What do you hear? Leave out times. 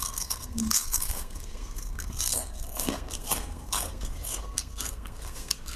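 Close-up eating: chewing.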